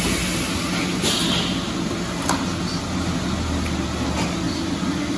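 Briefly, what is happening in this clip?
Steady hum of a high-frequency plastic welding machine running idle, broken by a few sharp clicks and knocks.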